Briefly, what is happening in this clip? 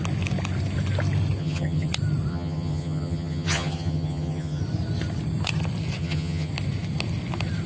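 Fishing reel being wound in during a lure retrieve.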